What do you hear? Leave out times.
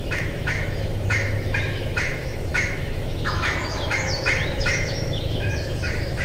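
Turkey calling.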